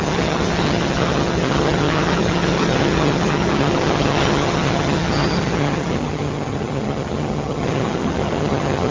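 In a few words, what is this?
ocean waves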